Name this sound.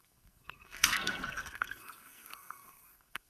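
water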